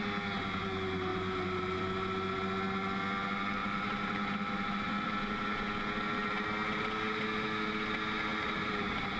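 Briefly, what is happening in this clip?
Motorcycle engine running at road speed, its pitch slowly rising and falling as the throttle is rolled on and off.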